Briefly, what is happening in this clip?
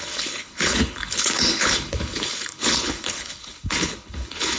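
Hands kneading, folding and squeezing a large mass of clay-mixed slime: sticky squishing with dense crackling and popping as air pockets burst, in bouts broken by a few short pauses.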